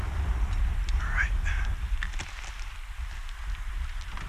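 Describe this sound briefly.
Wind buffeting the microphone in a steady deep rumble, over choppy lake water splashing around a kayak.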